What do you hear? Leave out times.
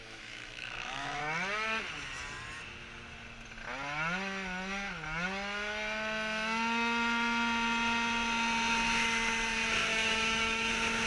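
Racing scooter's tuned two-stroke engine at full throttle, the revs climbing and dropping over and over as the rider accelerates out of corners and shuts off into the next ones.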